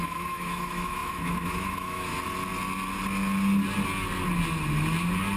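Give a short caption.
Touring race car's engine heard from inside the cockpit at racing speed, its pitch dropping and climbing again a few times as the car brakes, shifts and accelerates out of corners, over a steady rush of wind and road noise.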